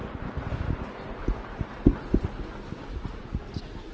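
Students knocking on lecture-hall desks, the customary applause at an Austrian university at the end of a lecture: a dense, irregular patter of low knocks, the loudest a little after two seconds in.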